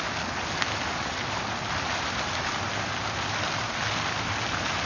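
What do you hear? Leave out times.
Small fountain jets splashing steadily into a shallow pool.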